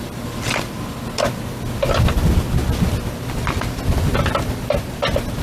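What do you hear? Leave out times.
Short pieces of scrap board being gathered and tossed into a utility vehicle's cargo bed, landing as a dozen or so irregular wooden knocks and clatters.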